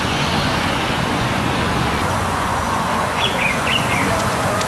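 Steady outdoor street noise with traffic, and a few faint high chirps about three and a half seconds in.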